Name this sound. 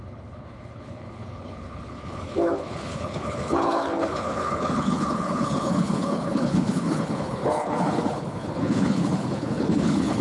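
freight train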